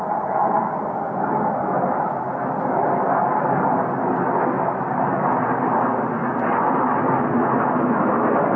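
Jet noise from a JAS 39 Gripen fighter's single Volvo RM12 turbofan as it flies overhead: loud and steady, growing a little louder near the end.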